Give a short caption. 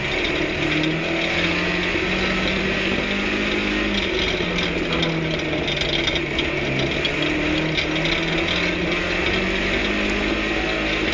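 Banger race car's engine running hard, heard from inside the cab.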